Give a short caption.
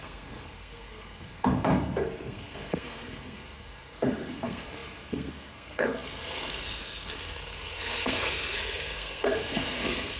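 Ladle scraping and knocking against a clay cooking pot as potato and pumpkin curry is stirred, over the sizzle of the frying vegetables.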